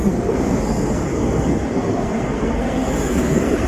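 High-speed diesel train (InterCity 125) departing: Mark 3 coaches rolling past with a steady rumble of wheels on rail, while the rear Class 43 power car's diesel engine draws closer. The low rumble grows near the end.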